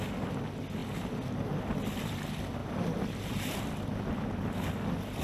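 Wind buffeting the microphone over water rushing and splashing along the hull of a small boat moving through choppy swells, with repeated splashes.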